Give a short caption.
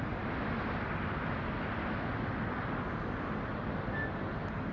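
Steady outdoor background noise: a constant rush with a faint low hum under it, unchanging throughout.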